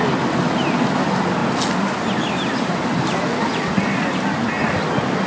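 Outdoor park background: a steady low hiss with scattered short bird calls and chirps, and a light click about one and a half seconds in.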